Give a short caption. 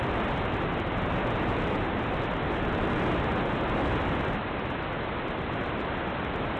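Loud steady hiss of static from an analog FPV video link's audio channel, with a few brief dropouts.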